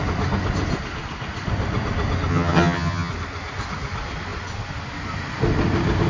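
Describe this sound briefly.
JCB tracked excavator's diesel engine running steadily under load, with occasional sharp clanks and knocks from the bucket working rock.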